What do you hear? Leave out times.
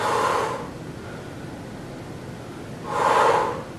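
A woman breathing hard from the exertion of squats.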